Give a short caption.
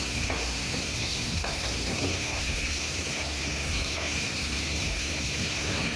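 Chicken breast strips sizzling in hot oil in a frying pan over a high gas flame, steady throughout, with a metal spatula scraping and stirring them around the pan in small clicks.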